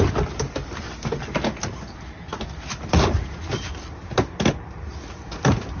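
Irregular knocks, bumps and rattles of hard-shell suitcases being handled and set down, with one sharp bang a little past two and a half seconds in.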